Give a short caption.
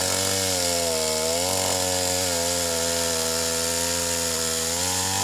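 Stihl 381 two-stroke chainsaw running at high revs while ripping lengthwise through a big red meranti log; the engine pitch sags and recovers several times as the chain loads up in the cut.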